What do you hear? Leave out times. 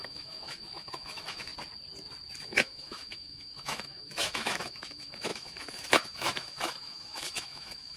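Footsteps on dry forest litter.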